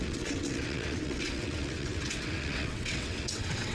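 A motorized curtain closing on its own along its ceiling track: a low steady hum with a few faint clicks.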